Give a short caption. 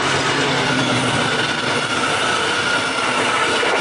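Double-deck regional passenger train passing on an electrified line, its wheels running over the rails.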